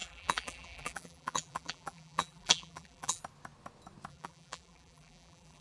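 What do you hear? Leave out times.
Mosaic hammer cutting small white stone tesserae on a hardie set in a log block.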